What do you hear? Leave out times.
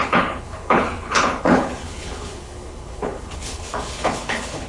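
Phillips screwdriver and gloved hands working the plastic gas-tank cover off a Kawasaki Prairie 400 ATV: a series of irregular clicks, knocks and plastic rattles.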